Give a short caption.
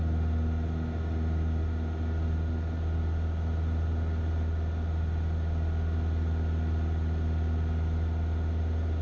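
Cessna 172's piston engine and propeller droning steadily, heard from inside the cockpit.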